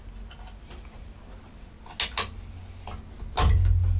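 Light clicks and taps of hands handling an inverter's circuit boards and plug-in cables: two sharp clicks a little past two seconds in, then a louder knock with a low thud under it near the end.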